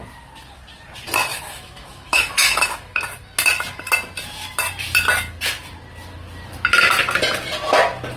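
Metal spoon clinking and scraping against a metal pan as small boiled shrimp are scooped out onto a plate, in a dozen or so sharp, irregular clinks starting about a second in.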